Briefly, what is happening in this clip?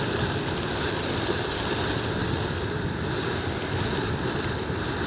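Consumer ground fountain firework spraying sparks with a faint, steady hiss.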